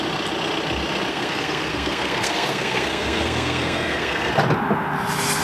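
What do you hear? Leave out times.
Volkswagen Passat estate car driving up, its engine and tyres making a steady rush.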